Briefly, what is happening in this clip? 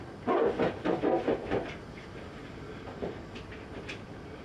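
Handling noise of a tripod being packed into its fabric carry bag: irregular rustling, clicks and knocks.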